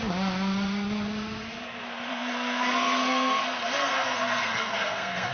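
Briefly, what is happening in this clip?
Rally cars at full throttle on tarmac. An engine revs up.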